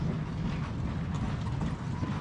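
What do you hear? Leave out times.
Heyn Berg- und Talbahn ride running at full speed, its cars rumbling and rattling steadily over the undulating circular track, heard from on board.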